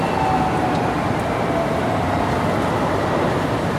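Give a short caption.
A siren wailing: its pitch rises and holds briefly, breaks off.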